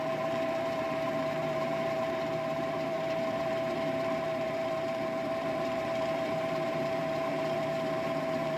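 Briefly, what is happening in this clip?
Drill press running with a steady whine as a 7/32-inch twist bit cuts into a metal bar clamped in a drill press vise, drilling the tap hole for a grease fitting.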